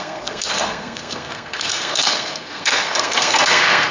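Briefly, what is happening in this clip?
Metal parts of a fluorescent light fitting clattering and clinking as the steel lamp-holder bar is lifted, moved and set down on the sheet-metal housing: irregular sharp knocks, each with a brief metallic ring.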